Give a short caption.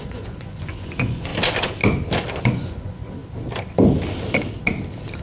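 A small hand roller pressing self-adhering flashing tape down on a window sill, with scattered light clicks and knocks as it is worked.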